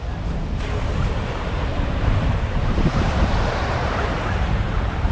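Small surf breaking and washing up the sand in a steady hiss, with wind rumbling on the microphone.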